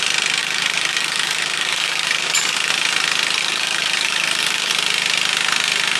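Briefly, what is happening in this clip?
Modified pulling garden tractor's engine running loud and steady under load as it drags a weight-transfer sled down the dirt track.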